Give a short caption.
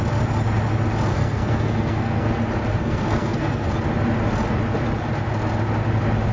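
Class 55 Deltic diesel locomotive's Napier Deltic two-stroke engines running steadily under way, heard from inside the cab as a loud, even drone with a strong low hum.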